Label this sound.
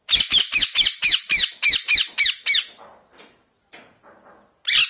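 parakeet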